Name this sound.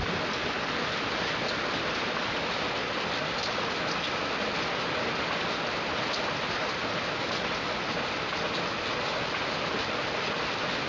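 hiss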